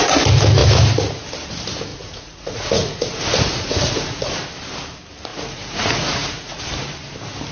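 Yorkshire terrier puppy scrabbling and playing on a wooden floor: soft scuffles and light taps of paws and a hand on the boards. A quick run of clicks comes in the first second.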